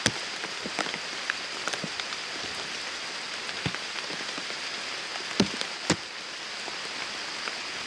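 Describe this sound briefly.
Steady rain falling, an even hiss scattered with frequent sharp taps of drops landing close by.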